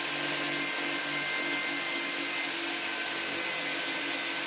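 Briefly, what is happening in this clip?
Corded jigsaw running steadily as it cuts the edge of an opening in a board bench top.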